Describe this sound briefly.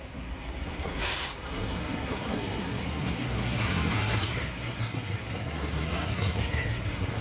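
Freight train hauled by a Class 66 diesel locomotive passing close by at speed: the engine's approach builds into a long, steady rumble of box wagons rolling over the rails, with repeated wheel clacks over the joints.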